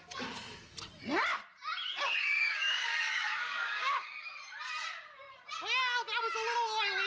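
A room of young children calling out and shrieking together, many high voices overlapping in excited bursts. A quick upward-sliding sound comes just before a second in.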